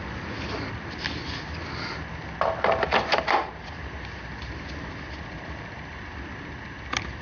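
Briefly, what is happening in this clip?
Hard plastic clicks and knocks of a Kobalt 24-volt lithium-ion battery pack being pushed onto its charger and handled.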